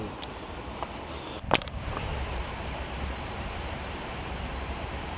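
Lakeside outdoor ambience: a steady low wind rumble on the microphone, with a sharp click about one and a half seconds in.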